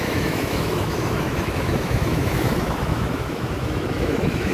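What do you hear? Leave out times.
City street traffic: motorbikes and cars running past in a continuous wash of engine and tyre noise that swells and fades as vehicles go by.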